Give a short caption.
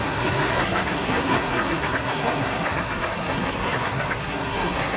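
A long freight train of hopper cars rolling steadily past, its steel wheels clattering over the rail joints.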